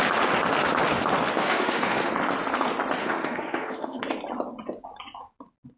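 Audience applauding: a dense round of clapping that thins out and dies away to a few scattered claps about five and a half seconds in.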